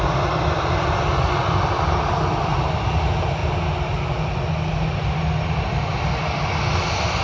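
Airbus A319's CFM56 turbofan engines running at low taxi thrust as the airliner rolls slowly and turns on the runway: a steady, even engine noise.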